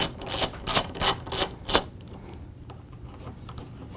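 Ratchet with a 3/8-inch socket clicking in quick back-and-forth strokes, about three a second, as it backs a hinge bolt out of a refrigerator door. The clicking stops about two seconds in, leaving only a few faint light clicks.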